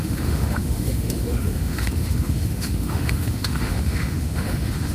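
Small splashes and drips of water as hands work a bamboo pole into shallow paddy water, heard as scattered short ticks over a steady low wind rumble on the microphone.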